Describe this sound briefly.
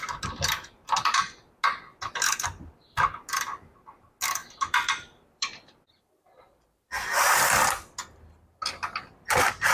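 Scattered short metallic clicks and clatter of hand tools on the engine casing.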